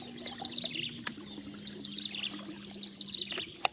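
Birds chirping and trilling over a steady low hum that steps down slightly in pitch and fades out before the end, with one sharp click near the end.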